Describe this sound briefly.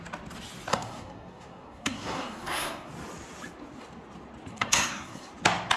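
Plastic lower shell of a Lenovo ThinkPad T580 being pressed down around its edges so its clips snap into place. A series of sharp clicks.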